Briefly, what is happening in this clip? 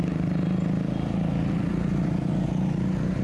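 Road traffic passing close by: motorbikes and cars driving past one after another, their engines making a steady low hum.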